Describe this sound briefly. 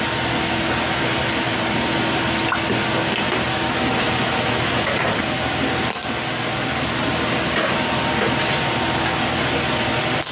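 Scattered clinks and knocks of kitchen work at a ceramic bowl of chilled noodle sauce, ice cubes clinking against the bowl.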